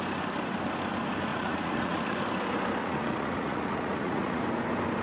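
Tracked asphalt road paver (Vögele Super series) working, a continuous even machinery noise with a faint high whine coming in about halfway.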